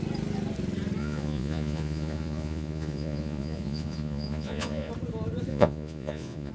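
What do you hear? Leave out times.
Heavy machete chopping through tuna onto a wooden chopping block.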